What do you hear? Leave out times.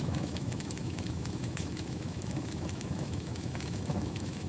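Firewood burning: a steady low rumble with scattered sharp crackles and pops.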